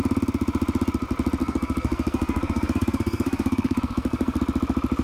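Suzuki DR-Z400 single-cylinder four-stroke engine idling steadily, with an even, rapid beat of about eleven or twelve pulses a second.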